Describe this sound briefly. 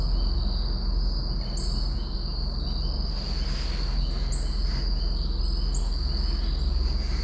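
Insects trilling steadily on one unbroken high note, with short high chirps now and then, over a low steady rumble and a few brief rustles.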